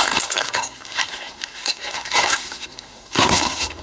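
Small metal hand tools (a spark plug wrench and a screwdriver) clink inside a tool pouch as it is handled and shut. The pouch rustles with a few sharp clicks. About three and a half seconds in, a louder cardboard scrape is heard as it goes into the box.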